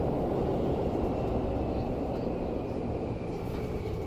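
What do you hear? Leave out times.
Tokyu 8500 series subway train heard from inside the carriage: the steady rumble of the train running through a tunnel.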